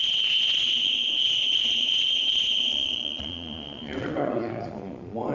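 A long, steady, high-pitched whistle blast that cuts off about three seconds in, followed by a man's voice near the end.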